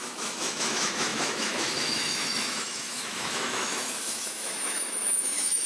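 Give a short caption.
Freight cars of a CN freight train rolling past on the near track: steady wheel-on-rail rumble and clatter.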